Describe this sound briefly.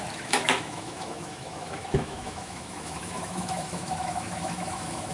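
Water running and splashing steadily in a reef aquarium system, a continuous even hiss of moving water.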